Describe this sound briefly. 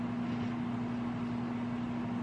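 Steady low electrical hum.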